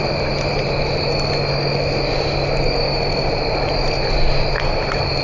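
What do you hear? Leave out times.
Steady high trilling of an evening insect chorus in a field edge.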